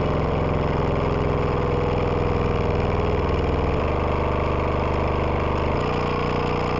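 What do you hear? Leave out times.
Pioneer subwoofer driver, unmounted with no enclosure, driven hard and playing loud, distorted bass.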